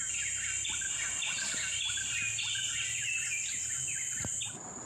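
Outdoor tropical soundscape: many small birds chirping over a steady, high-pitched insect drone. The birdsong cuts off suddenly about four and a half seconds in while the insect drone carries on.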